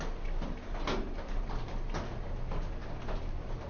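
Light, irregular clicks and taps, about two a second, from handling the epoxy-coated oil pickup and applicator, over a steady low hum.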